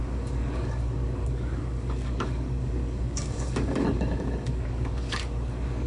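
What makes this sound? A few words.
spoon and bowl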